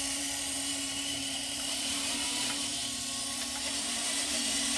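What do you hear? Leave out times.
Small electric motors of a Robotix toy robot whirring as it is driven from its push-button control pad.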